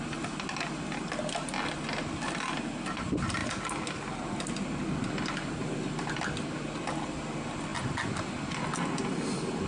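Irregular small clicks and rattles from a 1/34-scale diecast front-loader garbage truck model as its arms are moved by hand, tipping a toy dumpster into the hopper and lowering again.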